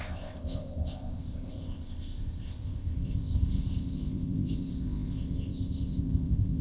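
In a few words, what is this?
birds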